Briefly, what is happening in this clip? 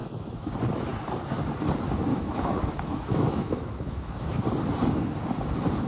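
Snowboard sliding and scraping over chopped-up, crusty snow, a continuous rushing noise that rises and falls through the turns, with wind buffeting the phone's microphone.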